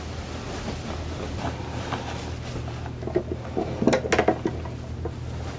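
Cotton duvet cover being handled: soft rustling of cloth, with a brief cluster of sharper rustles and clicks about four seconds in.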